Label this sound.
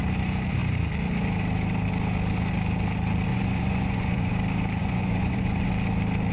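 motorcycle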